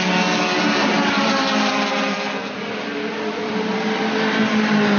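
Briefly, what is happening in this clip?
Several 1500–1600 cc touring race cars pass at speed, several engines at once, their pitch rising and falling as they rev and change gear.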